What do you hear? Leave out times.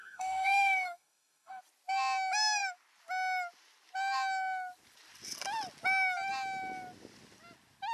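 A flock of swans calling.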